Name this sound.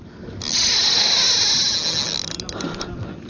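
fishing reel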